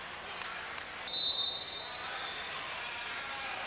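Referee's whistle blown once about a second in, a single steady high tone held for over a second, signalling the volleyball serve, over the steady noise of a gym crowd.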